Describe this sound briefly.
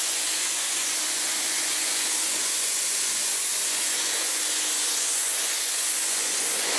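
A motor-driven jet hissing loudly and steadily, with a constant motor hum under it. It starts abruptly and swells briefly several times.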